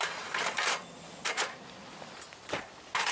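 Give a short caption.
Wooden sticks knocking and clattering against the thin titanium walls of a folding backpack wood stove as they are stood upright inside it.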